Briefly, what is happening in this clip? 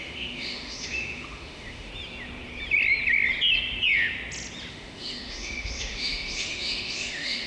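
Small songbirds chirping and twittering in repeated rapid bursts, with a faint steady low hum underneath.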